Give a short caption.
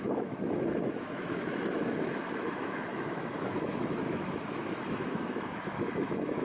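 Light turbine helicopter hovering, its rotor and engine running steadily with an even chop.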